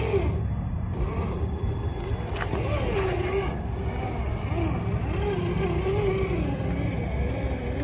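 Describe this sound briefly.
Traxxas TRX-4 Bronco RC crawler's electric motor and gear train whining, the pitch rising and falling as the throttle is worked, over a steady low noise.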